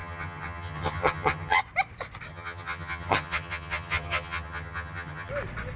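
A dog panting in quick, regular breaths, about five a second.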